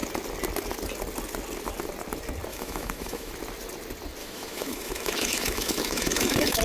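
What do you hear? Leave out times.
Battery-powered spiky toy balls running, their motors making them buzz and rattle against the carpet in a rapid, irregular clatter of small clicks.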